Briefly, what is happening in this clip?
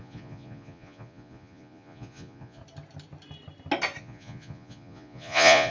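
Fish curry simmering quietly in an aluminium kadai, with a metal spatula scraping and tapping against the pan.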